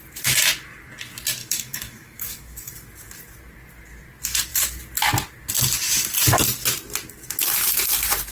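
Diamond-painting pen picking small plastic drills from a plastic tray and pressing them onto the sticky canvas: faint scattered clicks and crinkles. A few come early, it goes nearly quiet for a couple of seconds, then a busier run of clicking starts about halfway through.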